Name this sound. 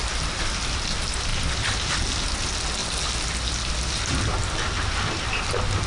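frying fish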